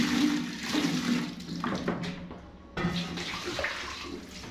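Water running from a tap or hose and splashing across a tiled floor toward a drain, rinsing away blood. The flow dips briefly just before three seconds in, then picks up again.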